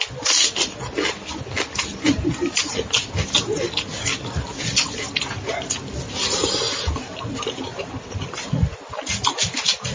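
Close-up wet eating sounds: chewing and lip smacks with many sharp mouth clicks as handfuls of rice mixed with dal and fish curry are eaten by hand. Near the end, fingers squish and mix rice on a steel plate.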